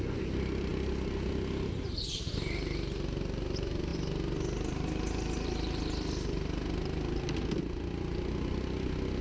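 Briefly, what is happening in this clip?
Go-kart engine running hard through laps, close up, its pitch rising and falling as the throttle opens and closes through the corners.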